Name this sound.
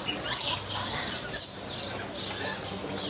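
lorikeet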